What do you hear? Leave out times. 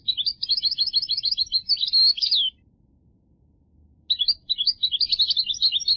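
European goldfinch singing.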